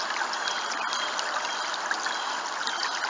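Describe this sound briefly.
Shallow stream running and trickling over rocks.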